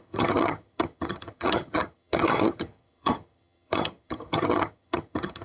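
Crescent wrench working a faucet cartridge's bonnet nut loose: a string of short, irregular metal clicks and scrapes with brief pauses between them.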